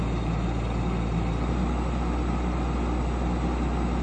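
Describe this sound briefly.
Doosan DX10Z micro excavator's small engine running steadily while its hydraulics raise the machine on its dozer blade and bucket; the low engine note steps up and down a few times.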